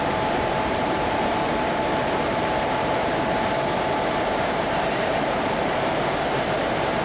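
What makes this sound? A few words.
train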